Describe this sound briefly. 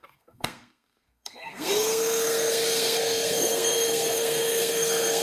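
Milwaukee M18 Gen 1 cordless wet/dry vacuum.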